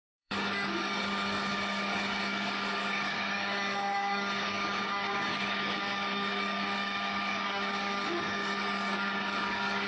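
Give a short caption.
Multi-spindle 4-axis CNC wood router running, its spindles giving a steady whine as an end mill cuts into square wooden blanks held on the rotary axes.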